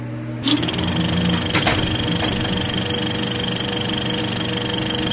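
A small machine running with a rapid mechanical clatter over a steady hum. It steps up sharply in loudness about half a second in, with a sharp click near one and a half seconds in.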